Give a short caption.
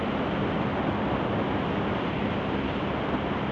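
Steady rushing noise of a towboat running at speed, wind and water spray, with a low, even drone from the boat's engine underneath.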